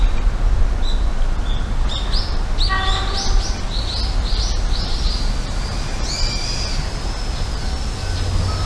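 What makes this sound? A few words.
bird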